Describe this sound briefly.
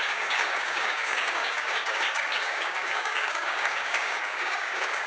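Audience applauding, many hands clapping at a steady level throughout.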